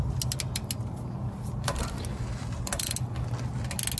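Ratchet wrench clicking in short bursts of rapid clicks, about a second or so apart, as 10 mm bolts are backed out.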